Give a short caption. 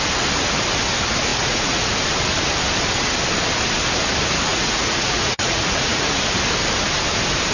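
Steady hiss of recording noise, strongest in the high frequencies.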